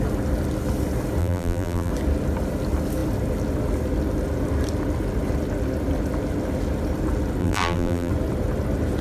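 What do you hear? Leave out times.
Thick béchamel sauce bubbling and being stirred with a wooden spoon in a frying pan, over a steady low hum.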